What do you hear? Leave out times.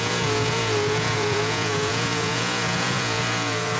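Hot rod pulling tractor's engine at full throttle dragging the weight sled.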